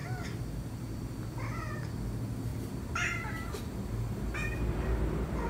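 A tabby cat meowing, five short calls about a second and a half apart, from the top of a refrigerator it is unsure how to get down from.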